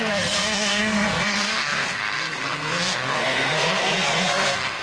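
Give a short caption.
Motocross bikes' engines running on a dirt track, their pitch rising and falling again and again as the riders work the throttle through the course.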